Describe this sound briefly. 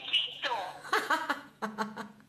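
A woman laughing, mixed with some speech.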